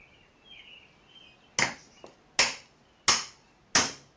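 A hammer driving a 16-penny nail into a wooden block with four sharp blows, a bit under a second apart, starting nearly two seconds in.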